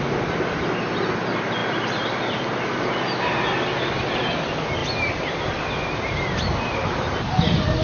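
Outdoor countryside ambience: a steady low hiss of background noise with faint, scattered bird chirps. A few louder low knocks come in near the end.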